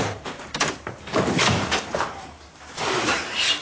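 A door banging and rattling, with a string of sharp knocks and thumps spread over a few seconds.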